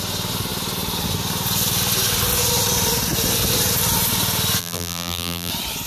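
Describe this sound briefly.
Lifan 168F 5.5 hp single-cylinder gas engine of a kids' go kart running steadily as the kart drives along.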